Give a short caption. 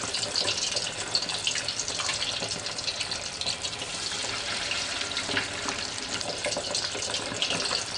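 Flour-dusted steamed rolls deep-frying in a pot of hot oil.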